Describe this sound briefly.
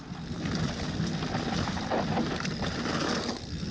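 Mountain bike ridden fast down a dirt trail: tyres on dirt, the bike rattling, and wind buffeting the action-camera microphone, with several sharp knocks from bumps.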